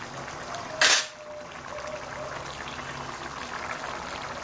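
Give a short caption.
Pot of curry simmering on the stove, a steady bubbling hiss.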